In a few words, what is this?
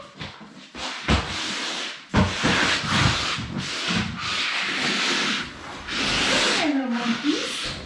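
floor wiping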